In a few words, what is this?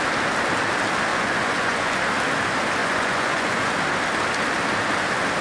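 rain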